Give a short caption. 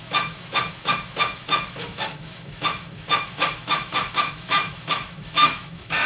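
Canon MG3500-series inkjet printer printing a page.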